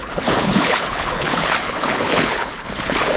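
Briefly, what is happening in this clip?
Water splashing and sloshing in irregular surges, in marsh water.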